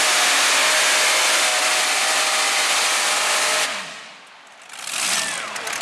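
Multi-engine 7,500 lb modified pulling tractor running flat out under load as it drags the sled, a loud steady roar. The engines cut off abruptly about three and a half seconds in as the pull ends.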